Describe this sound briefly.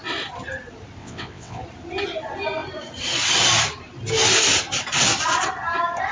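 Chalk drawn along a wooden straight ruler across cotton print fabric to mark a pattern line.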